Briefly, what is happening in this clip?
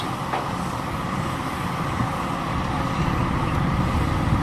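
Shantui DH17C2 bulldozer's diesel engine running under load as it pushes dirt.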